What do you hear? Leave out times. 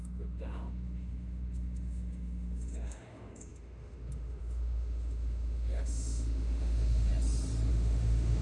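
A motor vehicle engine running steadily with a low hum.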